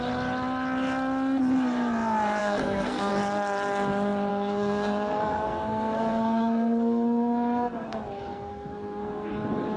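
Engine of a green hatchback race car running hard, its pitch held high and steady with brief drops at gear changes about one, two and a half and seven and a half seconds in.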